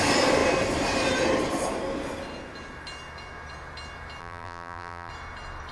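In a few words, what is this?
freight train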